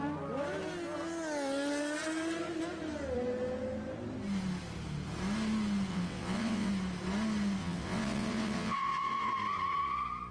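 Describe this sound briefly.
Yamaha XJ6 inline-four engine revving up and down through a wheelie.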